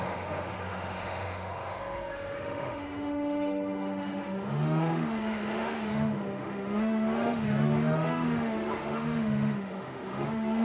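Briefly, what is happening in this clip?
Engine and propeller of a large radio-controlled aerobatic model airplane running hard as it takes off and climbs, its pitch sagging slowly.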